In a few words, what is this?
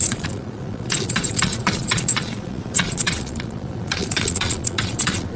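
collar tags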